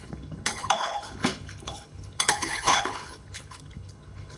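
Steel spoon scraping and clinking against the inside of a pressure cooker while stirring thick frying beef keema, in two bouts: one under a second in, and another about two and a half seconds in.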